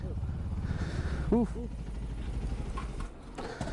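KTM 390 Duke single-cylinder motorcycle engine idling with a steady low rumble, which eases a little about three seconds in.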